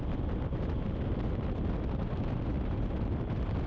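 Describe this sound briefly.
Steady rush of air from an indoor skydiving vertical wind tunnel: the even noise of its fans and airflow, with a faint high whine.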